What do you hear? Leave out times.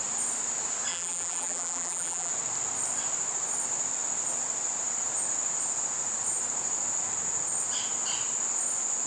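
Steady, high-pitched chorus of insects trilling without a break, with a few short chirps scattered through it.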